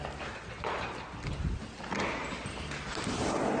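Sliding glass patio door being unlatched and opened: three sharp clicks of the handle and latch, then a swelling rush near the end as the door slides on its track.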